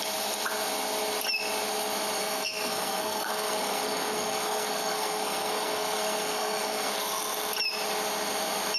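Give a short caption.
Induction brazing heater running steadily: a constant electrical hum and whine with several steady tones, broken now and then by very brief cut-outs with a small chirp, while it heats the copper pipe joint inside its coil.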